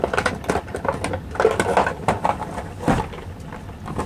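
Plastic packaging being handled as a diecast model truck is worked loose from it: irregular light clicks, ticks and crinkles, with a couple of sharper clicks partway through.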